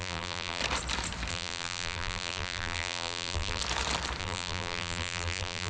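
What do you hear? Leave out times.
Tent fabric and its stuff sack rustling and crinkling as the tent is folded and pressed into the bag.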